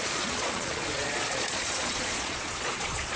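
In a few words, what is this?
waves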